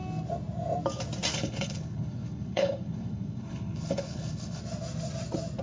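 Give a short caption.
Kitchen knife cutting through a peeled bottle gourd held over a stainless-steel bowl: repeated scraping cuts with a handful of sharp knocks, over a steady low hum.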